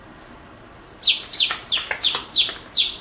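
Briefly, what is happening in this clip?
Newly hatched chicks peeping in a brooder.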